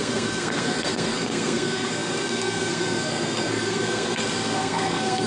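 Steady fan-like workshop hum with a thin high whine, and a few light clicks of metal hardware being handled as a bolt is started by hand on a motorcycle engine guard.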